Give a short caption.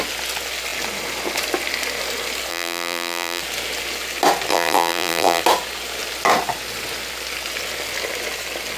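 Chicken pieces in curry paste frying in a pan, with a steady low sizzle. Sharp knocks against the pan cut through it.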